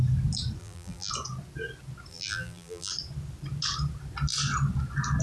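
A person chewing fried chicken, with wet mouth clicks and smacks coming irregularly about every half second over a faint steady low hum.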